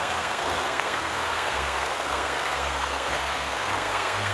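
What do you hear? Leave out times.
Steady rush of falling water, like a small waterfall.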